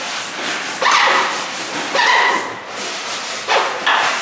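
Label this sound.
barking animal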